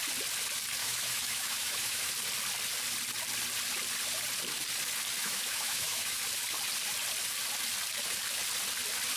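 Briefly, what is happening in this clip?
Koi pond waterfall splashing steadily into the pond: an even, unbroken rush of falling water.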